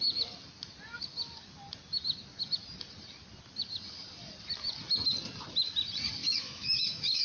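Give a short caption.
A flock of lesser whistling ducks calling.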